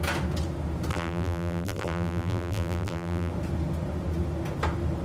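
AEG heat pump tumble dryer running in its drying phase: a steady low hum from the motor and heat pump, with irregular light clicks and taps as the tumbling load knocks against the drum. The sharpest clicks come in the first two seconds.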